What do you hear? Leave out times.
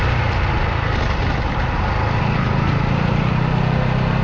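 Yamaha MT-15's 155 cc single-cylinder engine running through its stock exhaust while riding, its pitch climbing in several pulls of acceleration and falling back in between.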